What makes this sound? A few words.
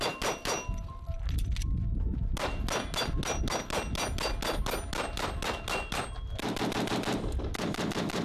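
pistol gunfire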